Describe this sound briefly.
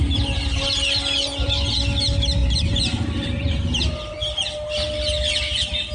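A large flock of parrots calling all at once, a dense continuous chatter of shrill calls.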